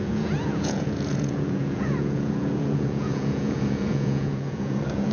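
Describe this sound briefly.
Many race car engines idling and running at low revs together, a steady layered rumble.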